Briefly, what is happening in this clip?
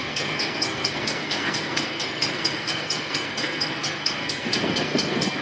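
Mechanical level-crossing bells ringing with rapid strikes.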